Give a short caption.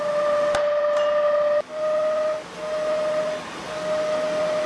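Hanging glass tubes heated from below by handheld gas torches, sounding as flame-driven singing tubes.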